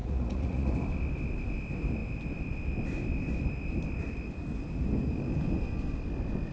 El Altar
Dia de los muertos, Tlaxcala. Tormenta llegando en la noche, grillos.
"Toussaint" mexicaine, Jour des Morts à Tlaxcala, Mexico. Orages au loin, grillons, ambiance de nuit.
Grabado con Sennheiser MKH30/50, Decoded MS
grillos, orage, grillons, dia-de-los-muertos, noche, nuit, tormenta, altar, mexico, thunder, night, tlaxcala, field-recording